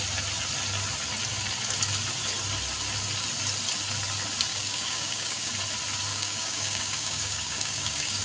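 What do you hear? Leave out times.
Cut strips of maida dough (namak pare) deep-frying in hot oil in a kadhai: a steady sizzling hiss with a few small pops, the fresh batch still bubbling hard as its moisture cooks off.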